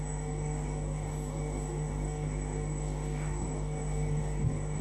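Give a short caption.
Steady electrical mains hum.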